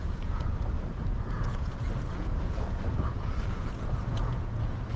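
Steady wind noise on the microphone, a low rumble, with water lapping against a small skiff's hull and a few faint ticks.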